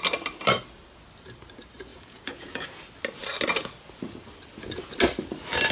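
Steel clutch plates and friction discs of a John Deere 310D reverser forward clutch pack clinking and scraping against each other and the toothed clutch drum as they are handled and fitted. A few sharp metal clinks with quieter rubbing between, and a short hum of voice near the end.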